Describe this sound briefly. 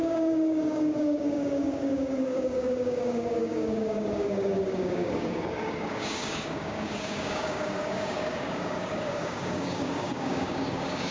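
Electric multiple-unit commuter train arriving, getting louder as it comes in. The whine of its electric traction motors falls steadily in pitch as it slows into the platform.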